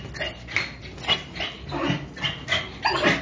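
Small dogs whining and giving short yips, a quick string of brief cries about three a second.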